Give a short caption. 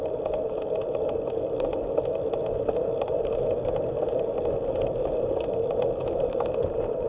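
Steady wind and road noise on a bike-mounted camera riding along an asphalt street.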